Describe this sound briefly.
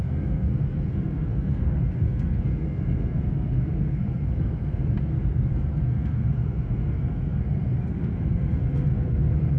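Airliner cabin noise over the wing while taxiing: a steady low rumble from the jet engines.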